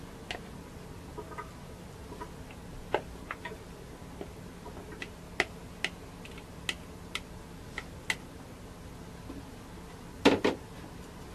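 Scattered sharp clicks and pops from marinated beef belly and sliced onions as they land and start to crackle on a hot iron griddle, a few a second in the middle. A louder knock comes about ten and a half seconds in.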